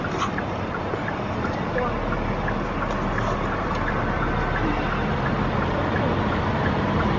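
Steady rushing noise of a swollen, fast-flowing river heard from an open car window, mixed with a low car rumble that grows stronger from about two seconds in.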